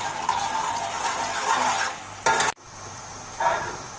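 Sliced onions sizzling in hot oil in a large metal pot as a metal spatula stirs and scrapes them, frying toward golden. A sharp metal clank comes about two and a half seconds in, and the sizzle is quieter after it.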